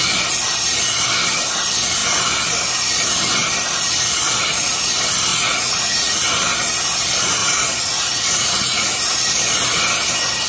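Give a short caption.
Oxy-propane torch flame hissing steadily as it heats a steel box section, bringing it hot enough to bend.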